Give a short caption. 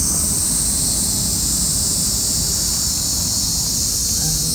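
Steady, high-pitched chirring chorus of insects, crickets among them, with a low rumble underneath.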